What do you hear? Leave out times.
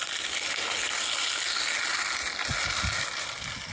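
Mountain bike riding over a dirt singletrack.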